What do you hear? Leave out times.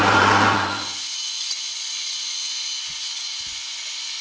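Twin-gear and vertical slow juicers running and crushing carrots, with a loud steady low motor hum and grinding.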